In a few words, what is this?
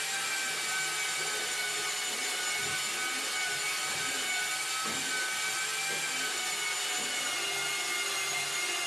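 belt sander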